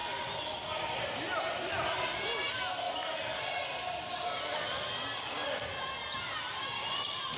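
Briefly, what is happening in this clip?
Basketball game sounds in a gym: the ball dribbling on a hardwood court under constant shouting and chatter from players and spectators.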